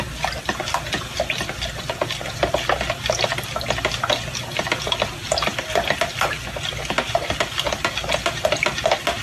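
A spoon stirring salad dressing in a plastic measuring pitcher: liquid sloshing with quick, irregular clicks of the spoon against the plastic, several a second.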